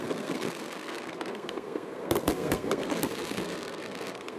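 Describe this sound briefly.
Fireworks bursting overhead: a dense, continuous crackling of crackle-effect stars, broken by sharp bangs.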